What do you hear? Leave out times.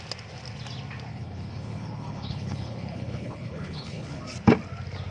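Live snakehead and catfish flopping and dropping onto a plastic crate: a few scattered knocks.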